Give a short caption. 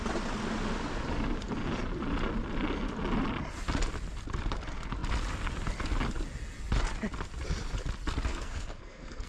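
Mountain bike descending a snowy trail: steady tyre and rolling noise with frequent knocks and rattles as it hits bumps.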